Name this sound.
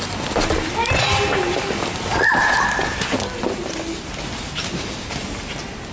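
children playing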